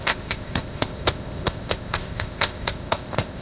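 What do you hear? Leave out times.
Wooden pestle pounding chilies in a coconut-shell mortar.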